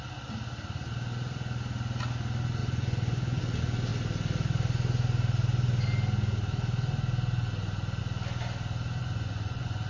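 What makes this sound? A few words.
motorcycle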